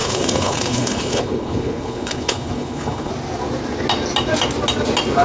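Stick welding on a refrigerator compressor's steel shell: the arc crackles steadily and cuts off about a second in. From about three and a half seconds in, a chipping hammer knocks slag off the fresh weld in quick, light metallic taps, about four a second.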